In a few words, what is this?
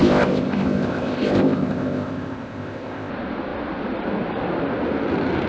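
jet aircraft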